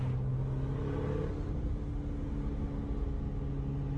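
Corvette ZR1's supercharged V8 running at steady revs under way, heard from the cabin with the windows down, over tyre and wind noise.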